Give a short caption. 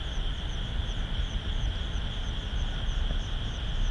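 Night chorus of calling insects and frogs.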